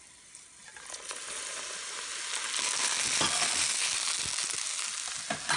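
Hot oil sizzling as it fries crushed dried bird's eye chilies and garlic in a bowl, away from the pan. The sizzle swells about half a second in, is loudest for a couple of seconds, then eases, with a sharp pop near the end.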